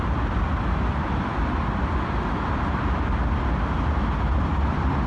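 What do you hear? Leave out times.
Steady city traffic noise: a continuous low rumble and hiss with no single event standing out.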